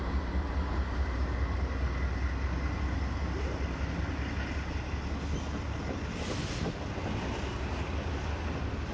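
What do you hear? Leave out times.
Freight train rolling past: a steady low rumble of wheels on rail, with high-pitched wheel squeal.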